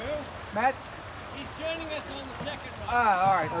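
Voices of a group of kayakers talking and calling out across the water, over the steady wash of the flowing creek. The loudest voice comes about three seconds in.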